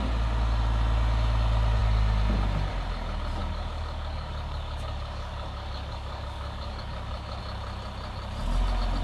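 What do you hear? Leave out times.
Sterling LT8500 plow truck's diesel engine running.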